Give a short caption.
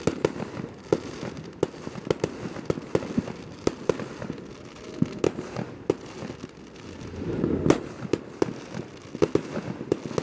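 Aerial fireworks launching and bursting in rapid succession: a dense, continuous string of bangs and pops.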